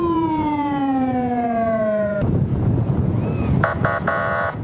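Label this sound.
siren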